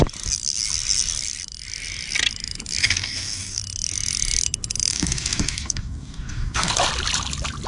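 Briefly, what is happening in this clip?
Spinning reel and handling noises in a kayak as a small bass is reeled in and lifted aboard.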